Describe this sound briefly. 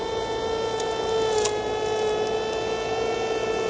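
Electric motor of a G-scale model rotary snow blower, pushed by a model diesel railcar, whining steadily at one pitch as it blows snow off the track. It gets louder as it approaches.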